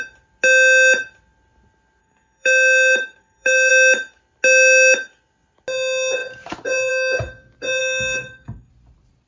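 Notifier NFS2-3030 voice-evacuation speaker sounding the temporal-three evacuation tone between voice messages. It gives even, low-pitched beeps in groups of three with a pause between groups; the last group of two and a half, about five and a half seconds in, is quieter, and the tone stops about eight and a half seconds in.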